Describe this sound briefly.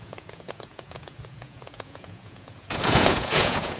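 Nylon tent fabric rustling and crinkling as it is pulled out and unfolded.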